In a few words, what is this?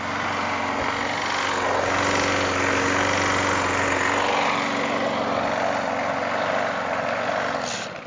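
lawn mower engine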